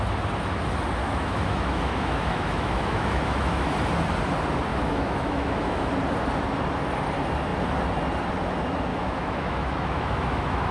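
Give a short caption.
Suburban train pulling slowly into a station platform and coming to a stop: a steady, loud low rumble of motors and wheels.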